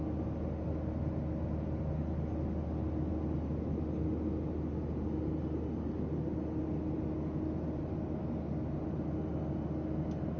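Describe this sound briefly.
Steady drone of a jet airliner's cabin noise, engines and air system running, with a few constant low hums and no change throughout.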